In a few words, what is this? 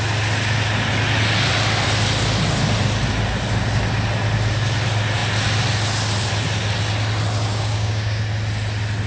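car tyres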